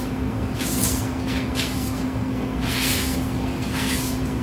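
Broom sweeping a concrete floor: about four brushy swishes of the bristles, over a steady low hum.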